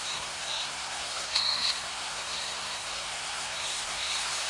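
Outdoor nature ambience: a steady, airy hiss with short, thin, high bird chirps now and then.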